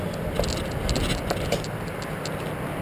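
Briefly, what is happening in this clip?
Handling noise of a carried camera on the move through the forest: scattered small clicks, taps and rubs, likely footsteps and the camera knocking in its mount, over a steady low rumble.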